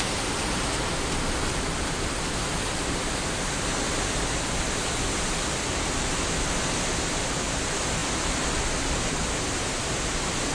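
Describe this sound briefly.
Water rushing through a dam's spillway, a loud, steady rush with no breaks.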